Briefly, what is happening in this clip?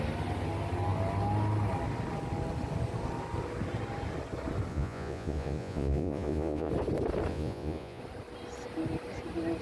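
Wind buffeting the microphone and passing road traffic: an uneven rushing noise that keeps rising and falling.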